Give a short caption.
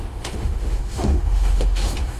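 Hands handling a cardboard trading-card hobby box and its foil packs: scattered scrapes, rustles and light knocks.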